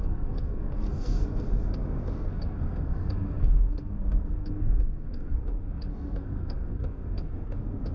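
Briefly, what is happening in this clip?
Car interior road and engine noise while driving, a steady low rumble with a few brief swells of hiss.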